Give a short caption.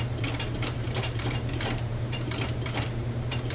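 Fur overedge sewing machine being handled and adjusted, not sewing: irregular small metal clicks and a few short rustling stretches over a steady low hum.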